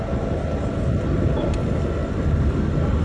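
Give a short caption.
Motor of a small wooden abra boat running steadily with a low rumble, heard from aboard as it cruises along a canal.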